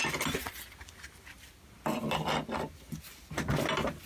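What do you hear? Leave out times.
A run of short scraping, rubbing strokes, metal on metal, with a few sharp clicks, as the rusted, seized bolt cutter is worked.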